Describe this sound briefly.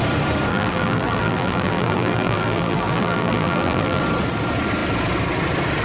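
GE CC206 diesel-electric locomotive running as it hauls a passenger train across a railway bridge.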